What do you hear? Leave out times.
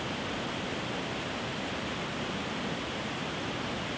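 Water rushing over a series of low, stepped river cascades: a steady, even rush that does not change.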